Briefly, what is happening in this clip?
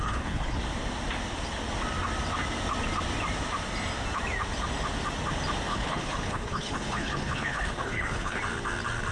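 Strong gusty wind rushing through tree foliage and buffeting the microphone, with a steady high-pitched whistle of the wind.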